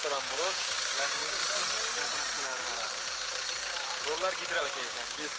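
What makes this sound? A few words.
car engine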